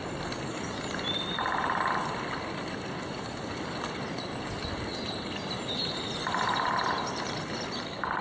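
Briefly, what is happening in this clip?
Great spotted woodpecker drumming: four short bursts of rapid knocks on wood, set among background birdsong. After a sudden break, another bird sings a fast, even run of repeated high notes.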